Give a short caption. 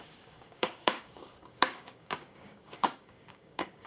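Plastic screen bezel of an HP G71 laptop being pried off the display lid.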